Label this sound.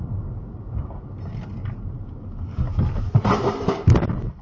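car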